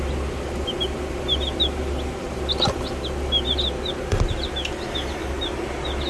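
Young chicks peeping: many short, high peeps scattered through, over a steady low hum, with two brief knocks, about three and four and a half seconds in.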